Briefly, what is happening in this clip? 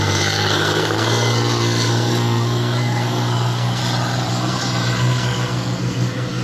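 Volvo FH12 truck's 12-litre six-cylinder diesel working at full load on a hill pull with a 20-tonne load.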